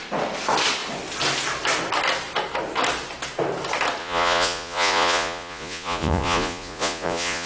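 Footsteps on a hard floor, about two or three a second, among clicks and knocks, with a heavier low thump about six seconds in and a door opened near the end.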